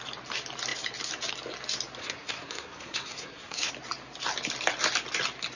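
Plastic bag of shredded mozzarella rustling and crinkling as the cheese is poured and scooped from it into a glass bowl: faint, irregular crackles.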